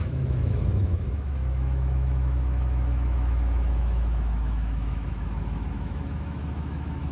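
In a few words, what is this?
car engine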